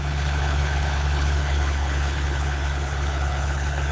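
Mahindra B275 DI tractor's three-cylinder diesel engine running steadily under load as it drives a rotavator tilling the soil, an even low drone. The engine was rebuilt only about ten hours of running ago.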